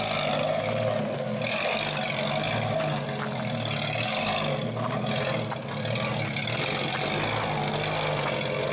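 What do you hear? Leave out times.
Jeep Cherokee engine running as the lifted Jeep crawls over rocks on an off-road trail, getting louder at several moments.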